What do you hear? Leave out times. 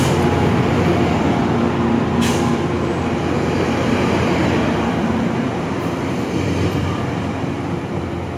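Tri-Rail diesel commuter train departing.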